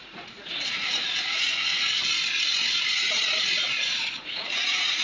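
Starter motor running on the bench, a steady metallic whirring rattle that starts abruptly under a second in, cuts out briefly about four and a half seconds in, then starts again.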